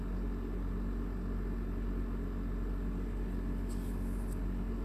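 Steady low background hum with no change in level.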